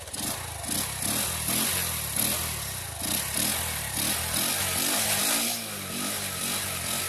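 Bajaj Platina motorcycle's single-cylinder four-stroke engine running and being revved up and down, loud and raspy with its air-filter intake pipe removed so it draws air straight into the filter, a mod the owner calls a sports bike sound.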